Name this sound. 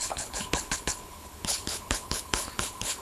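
drawing on paper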